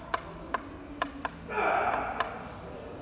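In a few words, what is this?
knocks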